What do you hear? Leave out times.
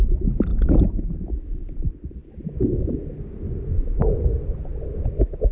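Muffled underwater rumbling and gurgling of pond water moving around a submerged camera housing, with a few sharp knocks.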